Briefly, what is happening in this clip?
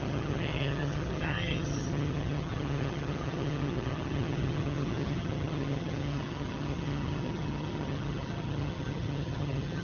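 Rinker Fiesta Vee cabin cruiser's engine running steadily under way: a continuous low drone under a constant rushing noise.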